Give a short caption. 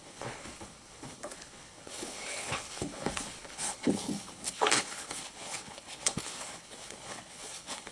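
Rustling, with scattered light clicks and knocks, as a new leather hiking boot is pulled on and its laces are drawn through the boot's metal lace hooks and tightened.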